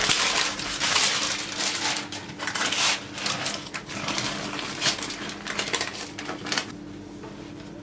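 Baking paper rustling and crinkling as it is peeled off the underside of a sponge cake and handled, in irregular rustles and light clicks; the rustling stops about six and a half seconds in.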